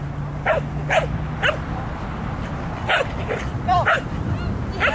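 A dog barking: a string of about seven short, sharp barks at uneven intervals.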